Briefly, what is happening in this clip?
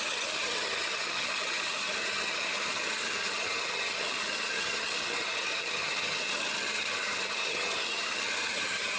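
Electric hand mixer running steadily, its beaters whipping thick cream soap paste in a slow-cooker crock.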